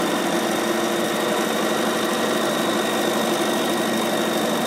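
Bernina sewing machine stitching fabric, starting up abruptly and running at an even, steady speed.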